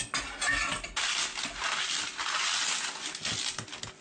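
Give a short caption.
A spatula scrapes and taps against a stainless-steel mixing bowl in a series of sharp clicks.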